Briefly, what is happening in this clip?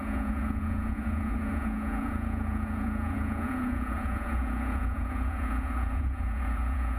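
Jet boat engine running at speed, with water rushing past the hull.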